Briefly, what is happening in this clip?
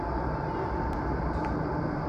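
Steady rush of air and fan noise from an indoor skydiving vertical wind tunnel running at flying speed, with a steady tone running through it.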